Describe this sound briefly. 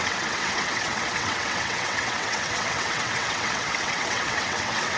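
Steady rush of flowing canal water, an even hiss that does not change.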